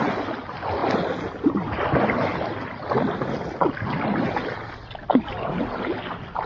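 Kayak being paddled across calm water: a swish of water with each paddle stroke, coming about once a second, with a few light splashes.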